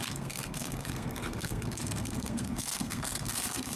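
Foil baseball-card pack wrapper crinkling as it is peeled open and handled, in irregular crackles that grow louder near the end.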